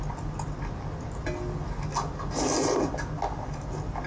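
Cold spicy noodles (bibim-naengmyeon) being slurped from a stainless steel bowl, with one louder slurp just before three seconds in, and small clicks of chopsticks against the bowl. A low steady hum lies underneath.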